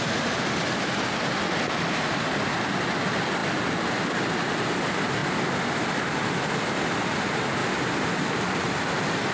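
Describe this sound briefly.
Rain-fed waterfall pouring off a tall rock ledge: a steady rush of water splashing onto the rocks and pool below.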